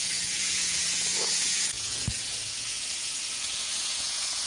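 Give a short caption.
Beef steaks and green chiles sizzling in a frying pan over a portable butane camp stove, a steady hiss throughout.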